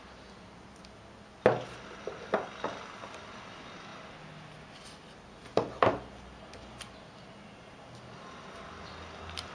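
Hands handling the accessories from an iPhone 3G box, a plastic USB power adapter and earphones in a cardboard holder: sharp clicks and knocks, the loudest about one and a half seconds in and a close pair about five and a half seconds in, with light handling rustle between.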